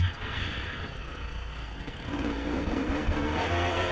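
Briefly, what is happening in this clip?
Motocross bike engine heard from an onboard camera, revving up and falling back again and again as the rider accelerates and shuts off through the corners. Sharp knocks and clatter come several times as the bike crashes over ruts and bumps.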